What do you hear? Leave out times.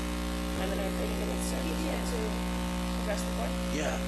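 Steady electrical mains hum on the sound system, loud and unchanging, with faint voices in the background late on.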